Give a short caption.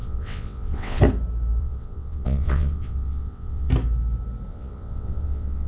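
A few short knocks and clicks from handling the RC dirt bike and its stand on a wooden table.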